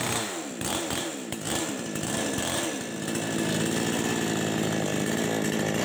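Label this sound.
chainsaw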